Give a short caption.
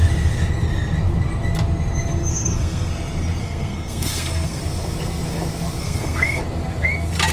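Randen tram with nose-suspended traction motors, heard from the driver's cab.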